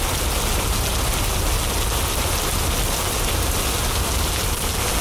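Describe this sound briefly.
Steady rain falling, a recorded rain ambience, with a few sharp ticks scattered through it.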